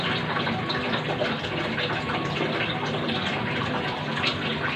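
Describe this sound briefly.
Steady rushing background noise with a faint low hum, unchanging throughout, with a few light scattered clicks.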